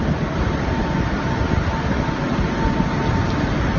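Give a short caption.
Storm wind buffeting a phone's microphone over rushing rain and floodwater: a steady, dense rumble and hiss.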